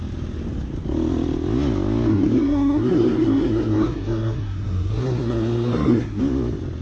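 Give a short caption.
Dirt bike engine heard from the bike itself, revving up and dropping back again and again as the rider works the throttle along a twisting dirt trail.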